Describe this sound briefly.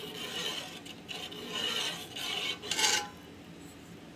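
Steel spoon scraping and stirring against the bottom and sides of an aluminium pot of milk.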